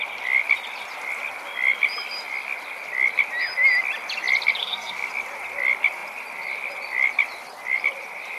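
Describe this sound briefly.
Frogs calling at a pond: one short call repeated at a steady pace over a dense background chorus, with higher, shorter calls mixed in for a while.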